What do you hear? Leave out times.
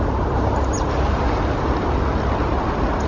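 Countryside ambience: a steady low rumble and hiss.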